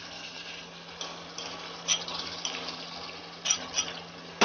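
Green herb-and-chili paste sizzling as it goes into hot mustard oil and fried onions in a kadhai. A few clicks and knocks of a utensil against the pan, the loudest near the end.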